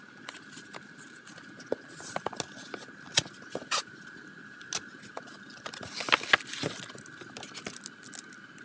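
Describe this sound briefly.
Clear plastic sleeves and packaging crinkling and rustling as they are handled, with scattered small clicks and taps.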